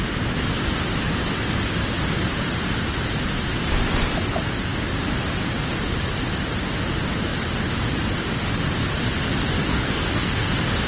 wind rustling through dry leaves which still cling to a tree
the city, the country & me: february 26, 2011
Storkow (Mark), Deutschland, 26 February 2011, 18:17